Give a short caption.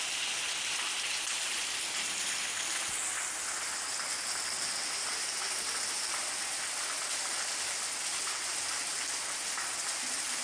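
Torrential monsoon rain falling in a steady hiss.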